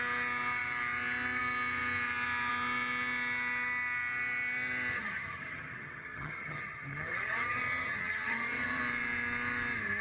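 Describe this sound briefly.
Snowmobile engine running at high throttle through deep powder, a steady high engine note.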